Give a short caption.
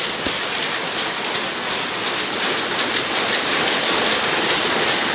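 Several rapier looms running together: a loud, steady, rapid clatter of fast repeating clicks from the beating-up and rapier strokes.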